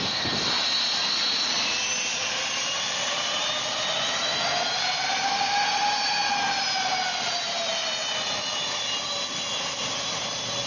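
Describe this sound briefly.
Boeing 757 jet engines running as the airliner taxis along the runway: a loud steady rush with high-pitched whining tones.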